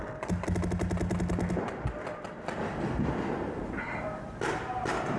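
Paintball markers firing: a fast string of shots at about eleven a second for just over a second, then a few separate shots near the end.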